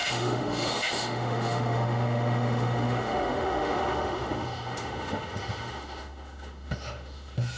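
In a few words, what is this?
table saw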